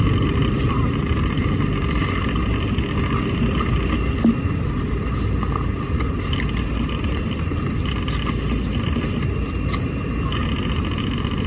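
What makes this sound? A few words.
ambient noise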